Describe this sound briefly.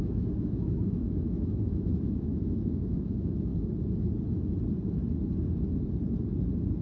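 Boeing 737-800 jet engines and rushing air heard from inside the economy cabin.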